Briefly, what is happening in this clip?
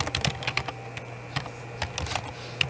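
Typing on a computer keyboard.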